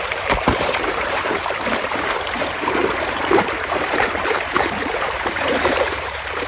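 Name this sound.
flowing water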